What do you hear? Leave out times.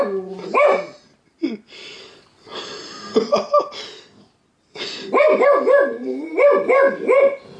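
Pug barking in quick runs of four or five barks, about four runs with short pauses between them.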